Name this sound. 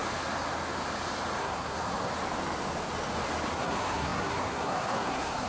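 road traffic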